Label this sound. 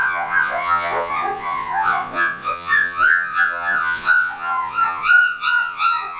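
puppy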